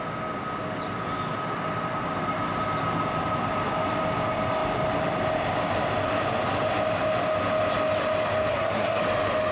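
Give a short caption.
A train approaching and growing steadily louder, with a steady whine that strengthens as it comes closer.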